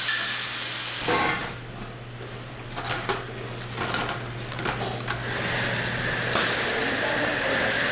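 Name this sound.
factory machinery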